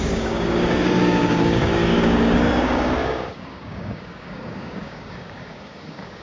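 Paramotor's engine and propeller droning overhead at a steady pitch, cutting off abruptly about halfway through. After that comes a soft, even wash of surf breaking on the beach.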